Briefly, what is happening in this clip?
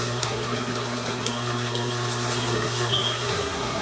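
Steady low hum.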